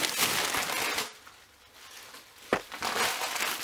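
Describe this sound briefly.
Plastic courier mailer and bubble wrap being torn open and handled: loud, continuous crinkling and rustling.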